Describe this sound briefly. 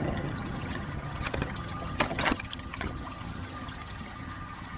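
Shallow stream trickling faintly over rocks.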